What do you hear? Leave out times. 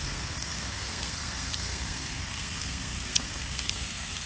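Beef and kimchi sizzling on a cast-iron griddle plate.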